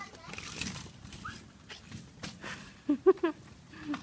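Three quick bursts of laughter a little after three seconds in, the loudest sound here. Under them is a low, steady rumble with a few light clicks, fitting a child's kick scooter rolling on rough concrete.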